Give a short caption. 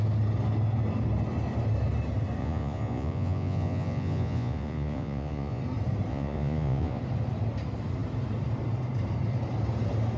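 Intermodal freight train of flatcars loaded with highway trailers rolling past close by, its steel wheels rumbling and clacking over the rail.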